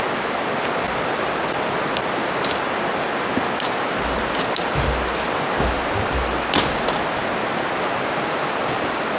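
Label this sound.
tent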